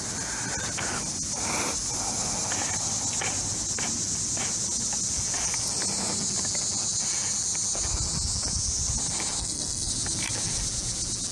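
Steady high-pitched insect chorus that swells louder in the middle and then eases back, with a single sharp click about ten seconds in.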